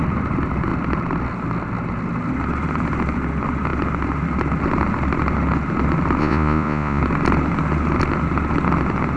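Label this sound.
snowmobile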